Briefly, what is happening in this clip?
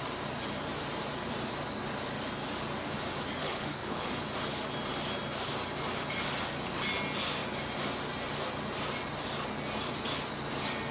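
Airbrush spraying paint onto a plastic scale-model part: a steady hiss of air and paint.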